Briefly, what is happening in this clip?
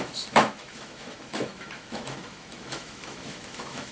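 Hard plastic scooter body panels knocking and clicking as they are handled while a screw is lined up with a hand screwdriver.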